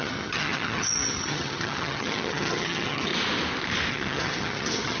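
Basketball bouncing on a hardwood gym floor amid players' running footsteps, giving irregular thuds, with a brief high sneaker squeak about a second in.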